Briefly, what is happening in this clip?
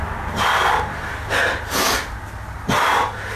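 A man breathing hard from exertion.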